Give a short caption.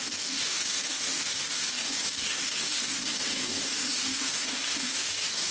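Chicken frying in hot oil in skillets, a steady sizzle.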